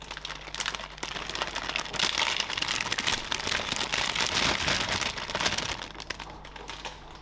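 Plastic bag of salad leaves crinkling and crackling as the leaves are shaken out onto a tortilla wrap, loudest in the middle and tapering off near the end.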